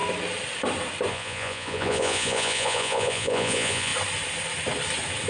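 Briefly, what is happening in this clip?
Chopped tomatoes, onion and curry leaves frying with a steady sizzle in an aluminium pot. A wooden spatula stirs and scrapes against the pot.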